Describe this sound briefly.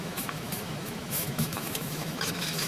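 Origami paper being folded and creased by hand: soft rustling and crinkling with scattered sharp little clicks as creases are pressed down.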